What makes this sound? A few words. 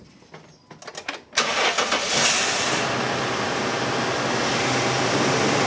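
truck engine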